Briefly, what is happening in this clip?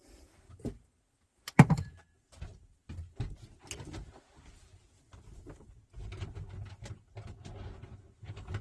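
Dog food being dished up in a stainless steel bowl: a spoon clinking and scraping against the bowl and an opened can of wet dog food, with kibble rattling in the bowl.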